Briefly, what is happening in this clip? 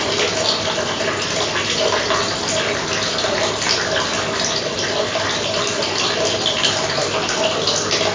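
Small water fountain splashing and trickling into a shallow pond: steady running water with many small drips and splashes.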